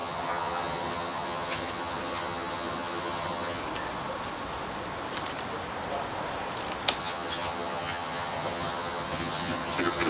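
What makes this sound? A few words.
insect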